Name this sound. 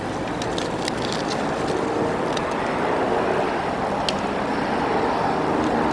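vehicle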